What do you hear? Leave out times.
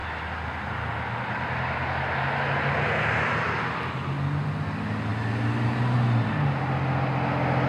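Approaching diesel locomotive, a low steady engine drone that grows gradually louder.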